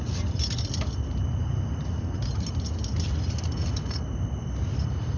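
Small portable fan running: a steady low rush of air with a faint thin motor whine. Light clinking rattles come and go, near the start and again around the middle.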